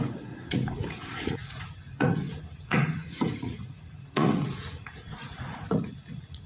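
Wooden spatula stirring chicken through a thick milk sauce in a nonstick karahi: about six soft knocks and scrapes of wood against the pan, spaced irregularly.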